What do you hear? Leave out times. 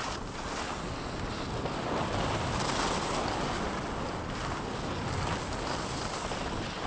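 Wind rushing over the microphone of a camera carried by a skier moving downhill, with the hiss of skis on snow underneath.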